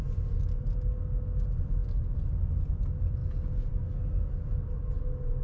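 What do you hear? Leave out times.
Car driving, heard from the cabin: a steady low rumble of road and engine noise with a faint steady hum.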